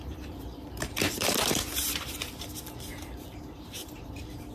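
A deck of oracle cards being shuffled by hand: a short flurry of card snaps and rustles about a second in, lasting under a second, over a faint steady hum.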